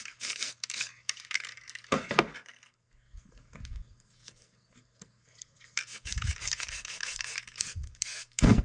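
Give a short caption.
A crumpled rag dabbed and rubbed against a canvas, many soft thumps and scrapes.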